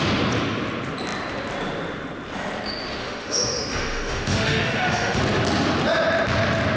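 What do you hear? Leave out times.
Basketball being dribbled and bouncing on a sports-hall floor during a half-court game, with players' voices calling out over the play.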